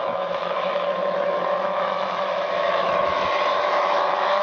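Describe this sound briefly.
The four 160cc engines of a giant radio-controlled model bomber droning in flight, their pitch wavering slightly as it passes overhead.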